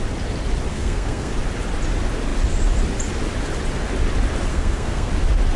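Wind blowing steadily: a rushing hiss over a low rumble that swells and eases.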